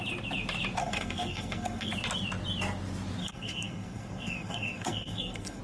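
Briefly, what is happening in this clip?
Piezo pilot igniter on a Bradford White ICON gas water heater control pressed repeatedly to light the pilot, giving a series of sharp clicks, two of them loudest.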